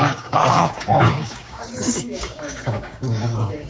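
Dogs growling in short bursts during rough play-fighting: three louder growls in the first second and a half, then softer ones.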